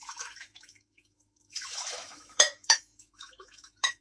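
Water poured from a glass into a stainless steel pot of sugar, splashing in short pours, with a few sharp ticks in the second half.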